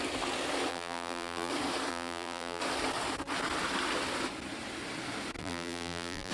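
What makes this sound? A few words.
water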